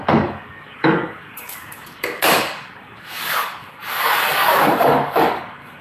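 Sheet metal being handled and worked on a workbench: several sharp clicks and knocks, then two longer scraping rubs of metal, with a couple more clicks near the end.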